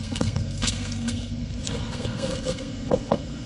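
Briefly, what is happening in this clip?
A series of sharp knocks.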